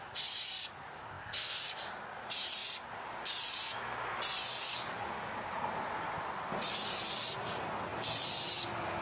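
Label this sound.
spray can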